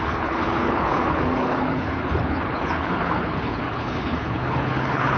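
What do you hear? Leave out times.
Steady highway traffic noise.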